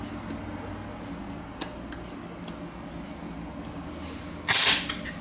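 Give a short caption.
Small repair tools clicking and clattering as metal tweezers work inside a disassembled iPod touch 4th generation.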